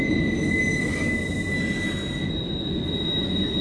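CSX mixed freight train rolling past with a steady rumble, its wheels squealing on the curved track of the wye in thin, high, steady tones; the lower squeal fades out about halfway through while a higher one carries on.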